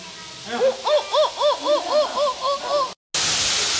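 An animal call: a series of about nine hooting notes, each rising and falling in pitch, coming quicker and fading toward the end. A sudden break near the end gives way to a steady hiss.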